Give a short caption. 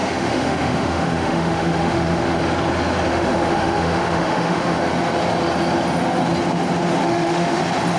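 Kubota DC-105X rice combine harvester running under load while harvesting: the steady drone of its diesel engine mixed with the clatter of the cutting and threshing machinery.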